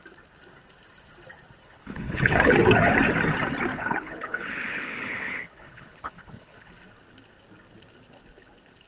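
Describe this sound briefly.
Scuba regulator exhaust.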